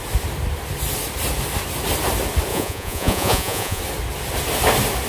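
Plastic and foam TV packaging rustling and rubbing as it is worked off the top of the set, with several louder swishes.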